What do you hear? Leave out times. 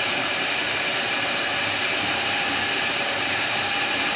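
Anex AG-3150 food processor's motor running steadily at speed, its chopping blade mincing raw chicken into fine keema.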